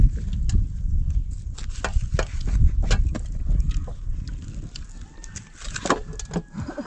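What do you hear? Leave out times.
Kitchen knife clicking and scraping against a metal tray as raw chicken is cut up, a string of irregular sharp clicks.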